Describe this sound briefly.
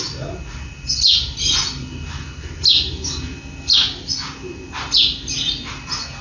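Bird chirping repeatedly in the background.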